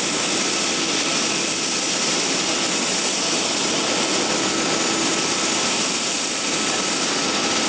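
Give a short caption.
Distant jet roar of a four-engine Airbus A380 on its take-off climb.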